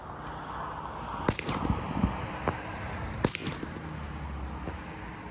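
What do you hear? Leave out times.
Dominator 16-shot firework cake firing.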